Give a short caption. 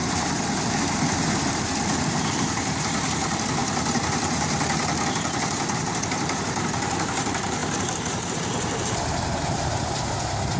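Combine harvester running steadily as it cuts and threshes standing rice paddy.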